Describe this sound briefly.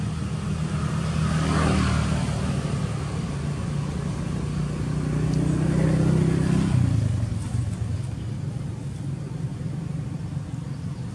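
Motor vehicles passing.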